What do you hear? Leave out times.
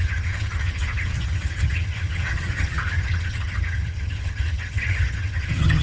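Kitchen knife slicing bell peppers on a wooden cutting board: irregular knocks of the blade through the pepper onto the board.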